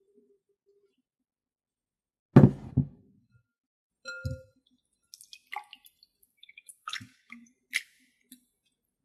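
A glass bowl set down on a wooden tabletop with a heavy thump about two seconds in, a second knock just after, then a brief glassy ring. Then a run of small splashes, drips and clicks as fingers work through salmon roe in water, picking off the membranes.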